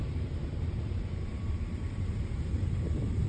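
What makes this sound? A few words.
combine harvester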